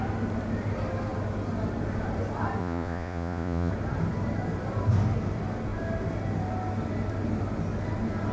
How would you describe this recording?
one minute for this corner: Tkalski prehod